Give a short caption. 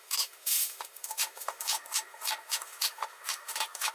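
Rustling and clinking of pots and utensils at the stove.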